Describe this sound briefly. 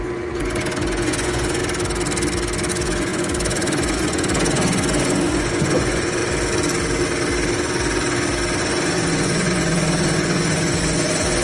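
Wood lathe running with a steady hum while a turning tool cuts the inside of a spalted beech bowl, a continuous rough scraping noise.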